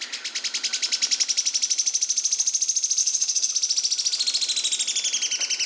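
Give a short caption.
Sharp-tailed streamcreeper (João-porca, Lochmias nematura) singing.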